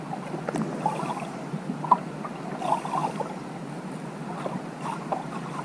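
Underwater ambience picked up by a submerged camera: a steady crackling water noise with scattered small clicks and bubbly gurgles, one sharper click about two seconds in.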